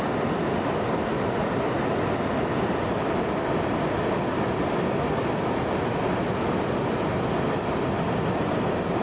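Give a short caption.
Pacific Ocean surf breaking on the beach: a steady, even rushing noise with no pauses and no single wave standing out.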